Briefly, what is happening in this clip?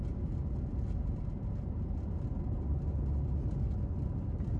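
Steady low rumble of a car's road and engine noise while driving.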